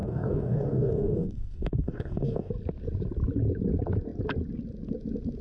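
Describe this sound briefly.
Underwater sound picked up by a dive camera in its housing: muffled water rush and low rumble with many scattered clicks and knocks, swelling and easing as the freediver moves.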